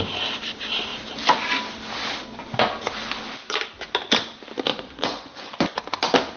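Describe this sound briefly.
Spatula scooping seasoned cubed radish kimchi out of a ceramic bowl into a stainless steel container: soft wet squishing of the radish pieces with scattered clicks and knocks of the spatula against the bowl and the steel tin.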